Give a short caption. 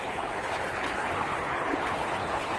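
Steady outdoor background hiss of wind and distant traffic, with faint light ticks of footsteps as a person and a dog walk across wooden boards and onto brick paving.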